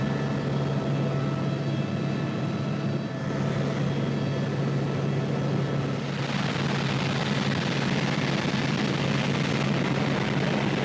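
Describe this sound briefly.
Helicopter in flight heard from inside the cabin: a steady drone of engine and rotor with thin, high, whining tones.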